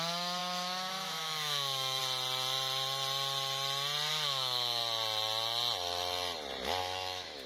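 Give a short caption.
Two-stroke chainsaw running at high revs as it cuts into a teak trunk.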